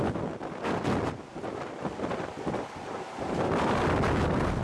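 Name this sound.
wind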